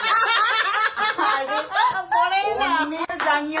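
People talking and laughing, with one sharp smack a little over three seconds in.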